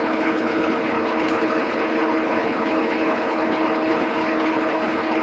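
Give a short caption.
Geared milling machine running its spindle at a steady speed: a constant machine whine of several held tones over an even mechanical hiss.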